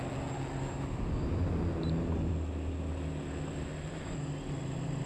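Scratch-built electric quadcopter's motors and propellers buzzing in flight, their pitch shifting up and down as the throttle is worked.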